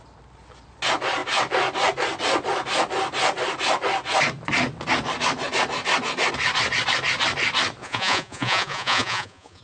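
A hand file rasping wood on a bow under construction, in quick even strokes of about four a second. It starts about half a second in and stops shortly before the end.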